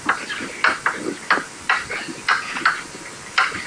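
Chalk tapping on a blackboard as someone writes: a series of short, sharp, irregular clicks, about two a second.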